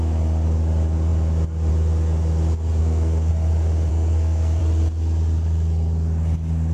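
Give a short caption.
Single-engine light aircraft's piston engine and propeller at full takeoff power, heard from inside the cabin: a loud, steady drone through the takeoff roll and climb-out.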